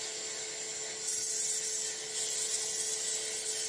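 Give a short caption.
Ozito 1800W electric pressure washer running steadily, its motor and pump humming under the hiss of the water jet blasting a concrete slab.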